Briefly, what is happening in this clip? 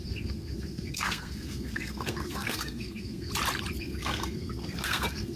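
Water splashing and sloshing in a shallow muddy stream as a person wades and works with his hands in it, with many irregular splashes and branches rustling.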